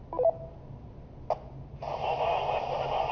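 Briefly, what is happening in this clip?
Handheld two-way radio receiving a reply: a short beep and a click.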